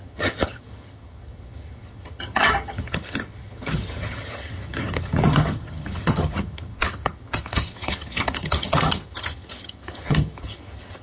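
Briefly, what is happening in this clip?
Retail packaging being opened by hand: irregular tearing, crinkling and rustling of plastic and cardboard.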